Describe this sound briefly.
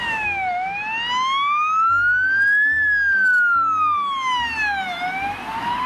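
Ambulance siren sounding a slow wail.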